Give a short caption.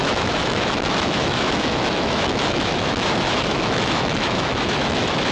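Loud, steady wind noise buffeting the microphone of a camera on a Yamaha SR 500 motorcycle riding at speed, with the bike's single-cylinder engine running underneath it.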